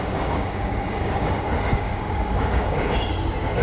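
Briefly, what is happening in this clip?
Recorded sound of a full-size electric commuter train running along the track.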